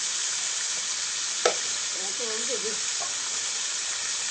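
Mutton pieces coated in spice pastes sizzling as they fry in a kadai: a steady hiss, with one sharp knock about one and a half seconds in.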